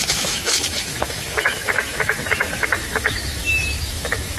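Carpenter frogs calling faintly: a quick run of about a dozen short knocks over two seconds.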